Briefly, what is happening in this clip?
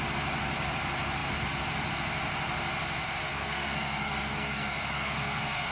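Machinery running steadily and loudly. After a sudden cut, an engine hums lower, with two short high beeps.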